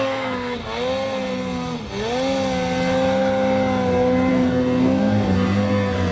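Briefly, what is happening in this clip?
Mountain snowmobile engine held at high revs under load as the sled climbs a steep chute in deep powder.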